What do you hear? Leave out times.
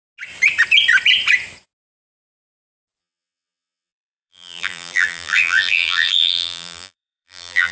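Olive-winged bulbul singing.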